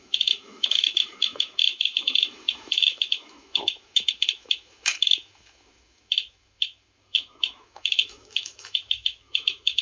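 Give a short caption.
Medcom Inspector Geiger counter clicking at a high count rate while held against radioactive sample bags. The clicks come so fast they nearly merge into a chatter.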